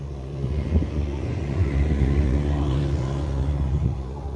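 A road vehicle passing close by, its engine and tyre noise swelling over the first few seconds and easing off near the end.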